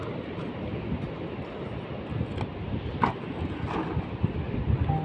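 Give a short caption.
Wind buffeting the microphone over a steady rush of sea.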